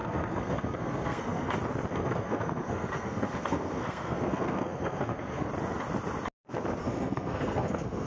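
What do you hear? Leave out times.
Moving passenger express train running at speed, heard from on board: a steady rush of wheel and rail noise mixed with wind buffeting the microphone.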